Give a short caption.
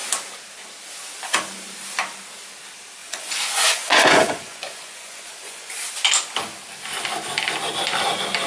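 Scattered light clicks and knocks from hand work on a Sieg SC3 mini lathe's saddle, a screwdriver nipping up screws and a hand working the apron lever.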